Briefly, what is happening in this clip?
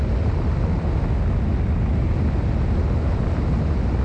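Cessna 172 in steady cruise flight, heard from a wing-mounted camera: a constant rush of wind over the microphone with the low, even drone of the engine beneath it.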